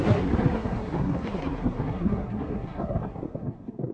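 Rolling thunder rumble with irregular crackles, fading slowly and dying away near the end.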